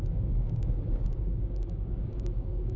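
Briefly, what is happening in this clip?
Car travelling on the road, heard from inside the cabin: a steady low rumble of engine and tyres.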